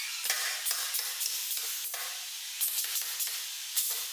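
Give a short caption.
Steady hissing workshop noise with scattered clicks and knocks and nothing deep in it.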